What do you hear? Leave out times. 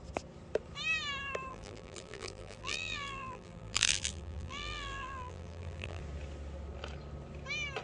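Cat meowing repeatedly: about ten short meows, each falling in pitch, spread through the whole stretch. A few light clicks and knocks sound between them.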